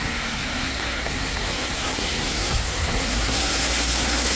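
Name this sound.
car tyres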